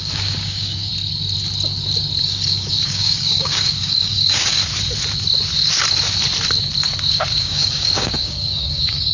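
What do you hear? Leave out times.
Steady high-pitched insect chorus, with leaves and stems rustling and crackling and footsteps as someone pushes through dense undergrowth.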